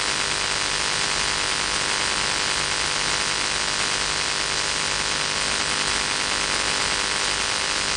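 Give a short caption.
Steady electrical hum with a buzzy overtone and an even hiss. It does not change, and no voice or other event is heard.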